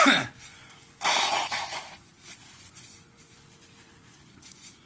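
A man blowing his nose hard into a tissue, one noisy blast lasting about a second, about a second in, just after a short vocal huff. His nose is running from the burn of the chili pepper.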